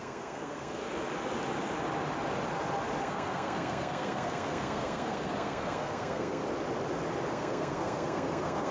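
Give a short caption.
Severe storm wind with driving rain.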